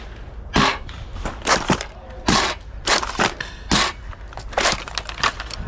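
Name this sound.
clicks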